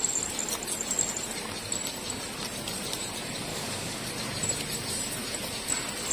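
Puppies suckling from their mother dog: soft, irregular smacking and sucking sounds over a steady background hiss.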